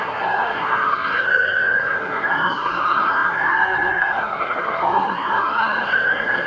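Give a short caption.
Several emergency vehicle sirens wailing at once and out of step. Each one rises quickly and falls slowly, over and over.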